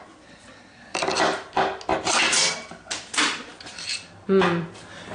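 Small metal parts and hand tools clinking and clattering against each other and the workbench, a series of short, sharp knocks over several seconds.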